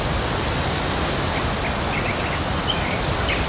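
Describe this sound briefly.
Outdoor ambience.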